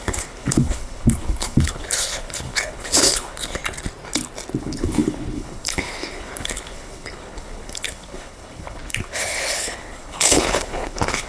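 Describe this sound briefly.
Close-miked eating of panipuri: crisp, hollow puri shells crunching and crackling as they are bitten and chewed, mixed with wet chewing.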